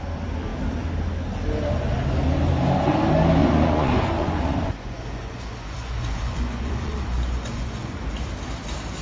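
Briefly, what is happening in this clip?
Street traffic.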